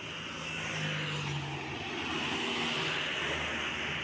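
Road traffic: a car engine goes by close about half a second in, over steady tyre and wind noise.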